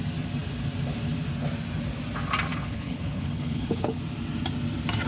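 Strips of scallion cracker dough frying in hot oil in a steel wok, over a steady low rumble and hum. A few sharp clinks of the metal slotted spoon against the wok come in the last couple of seconds.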